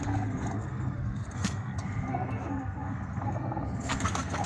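Domestic pigeons cooing in a loft, low and steady, with a few light clicks and a short wing flutter about four seconds in.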